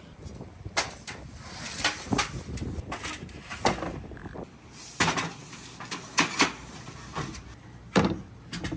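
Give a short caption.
Irregular knocks, clatter and scrapes of marble-run gear being handled and set down: plastic crates holding balls and glass marbles, a plastic tub, and a wooden slope laid on an aluminium trestle.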